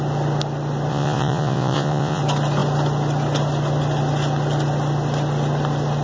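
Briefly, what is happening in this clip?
A few sharp knocks from a PVC pipe being slid down over a metal T-post.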